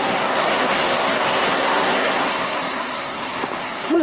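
Fast-flowing stream rushing in white water over boulders, swelling and then fading away after about three seconds. A short pitched sound comes near the end.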